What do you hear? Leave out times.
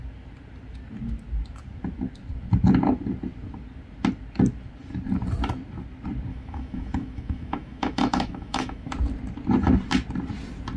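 Plastic action figure being handled and posed: faint clicks and scrapes of its joints and small plastic rifle in the fingers, coming in clusters with quiet stretches between.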